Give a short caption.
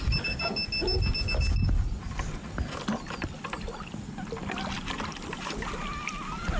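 Wind and water noise on the camera microphone while a fish is played on rod and reel, with a few handling knocks.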